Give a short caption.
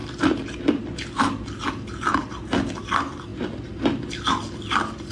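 Hard clear ice cubes crunched between the teeth close to the microphone.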